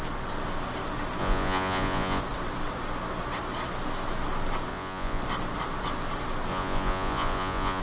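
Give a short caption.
Lamy Safari fountain pen with a broad (B) steel nib writing on paper: the nib scratching steadily across the page as words are written, with an occasional faint tick.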